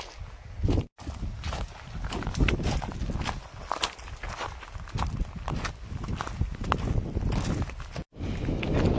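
Footsteps on a loose gravel and limestone trail, many short crunching steps, with the sound dropping out for an instant about a second in and again near the end.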